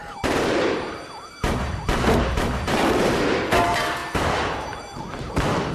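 A series of rifle shots, about one a second, each followed by a long echoing decay in a hallway, with a siren wailing faintly underneath.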